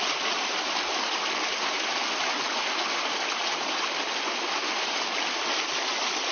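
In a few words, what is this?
running water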